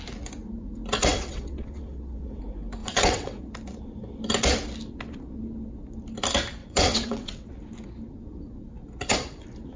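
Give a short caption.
A knife chipping and shaving a block of clear ice by hand.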